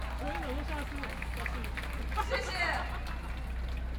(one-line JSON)
{"title": "Ketagalan Boulevard, Zhongzheng District - Speech", "date": "2013-08-18 20:56:00", "description": "Protest, Self-Help Association of speech, Sony PCM D50 + Soundman OKM II", "latitude": "25.04", "longitude": "121.52", "altitude": "8", "timezone": "Asia/Taipei"}